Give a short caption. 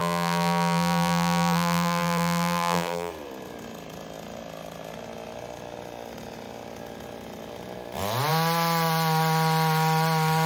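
Gasoline chainsaw idling.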